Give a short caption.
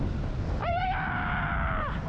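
Wind buffeting an action camera's microphone while skiing fast downhill, with skis hissing over packed snow.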